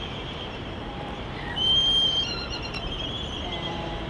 United States Minor Outlying Islands - Laysan albatross dancing ...
Laysan albatross dancing ... Sand Island ... Midway Atoll ... calls and bill clapperings ... open Sony ECM 959 one point stereo mic to Sony Minidisk ... warm ... sunny ... blustery morning ...